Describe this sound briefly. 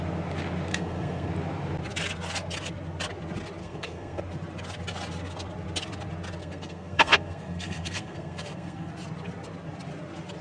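Light taps and scrapes of fingers placing and shifting slices of steamed sweet potato on a woven bamboo drying basket, over a steady low hum.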